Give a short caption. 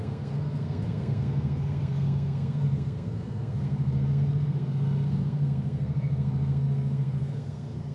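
MAN NL323F city bus engine heard from inside the passenger cabin as the bus moves off.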